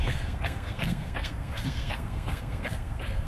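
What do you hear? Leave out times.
Footsteps of a person walking at an even pace on a concrete path, a steady run of regular steps.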